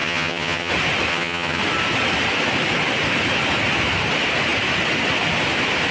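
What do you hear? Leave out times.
Heavy rain pouring onto a flooded street: a steady, loud hiss of drops striking standing water.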